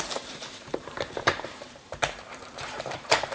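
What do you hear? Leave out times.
Plastic wrapping and foil card packs crinkling and tearing as a sealed box of Panini Chronicles football cards is unwrapped and opened by hand. The sound comes in irregular bursts of crackling with small taps and clicks.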